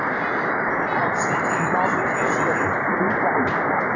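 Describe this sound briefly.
Shortwave radio receiver hiss from an RTL-SDR clone dongle tuned across the 40-metre amateur band.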